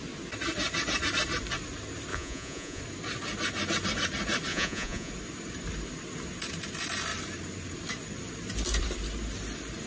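A machete blade sawing back and forth across a bamboo pole, in two quick runs of rapid strokes and a shorter third run. A couple of sharp knocks follow near the end.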